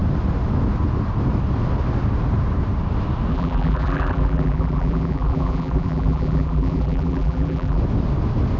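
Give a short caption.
Car driving at road speed: a steady low road-and-tyre rumble with wind noise on the microphone.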